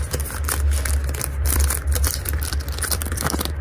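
Clear plastic sleeve crinkling and crackling in irregular small rustles as a photo card set is handled and slid into it, over a steady low hum.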